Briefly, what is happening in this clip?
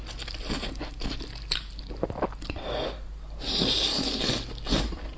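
Close-miked eating sounds: a person slurping and chewing saucy wide flat noodles, with a dense, irregular run of wet mouth clicks and smacks.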